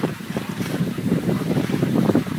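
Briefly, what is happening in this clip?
Wind buffeting the microphone.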